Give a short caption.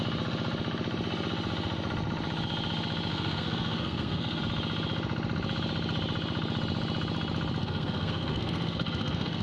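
Two-wheel hand tractor's single-cylinder diesel engine running steadily under load as it drags through flooded paddy mud to level it.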